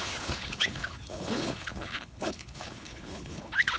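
Zipper on a Vertx EDC backpack's main compartment being pulled open. The zip's rasp is strongest in the first second or so, followed by quieter rustling of the bag's fabric.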